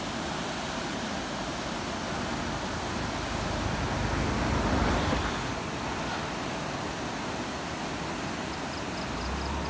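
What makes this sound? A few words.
river water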